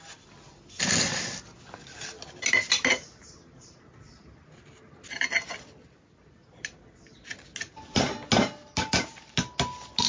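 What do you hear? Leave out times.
Workshop metalwork: scattered knocks.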